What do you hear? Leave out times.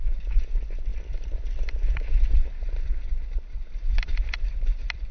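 Mountain bike riding fast down a rocky trail: a steady wind rumble on the action-camera microphone.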